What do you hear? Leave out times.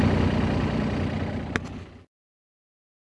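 Machine engine idling steadily.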